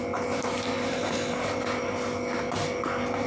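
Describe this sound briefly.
Cardboard product box being handled and its top flap pulled open: a few short sharp clicks and taps.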